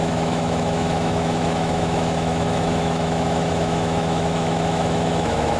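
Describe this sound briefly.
Cessna 172's piston engine and propeller droning steadily, heard inside the cabin in cruise flight.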